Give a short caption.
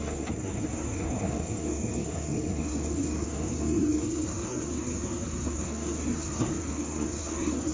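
Caterpillar hydraulic excavator's diesel engine running steadily as the machine digs and swings, its pitch shifting now and then, with a high steady hiss and a few faint knocks.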